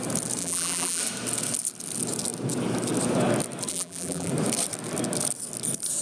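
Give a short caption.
Trading card packs being torn open and handled: wrappers crinkling and rustling, with many small clicks and scrapes of cards, broken by a few brief pauses.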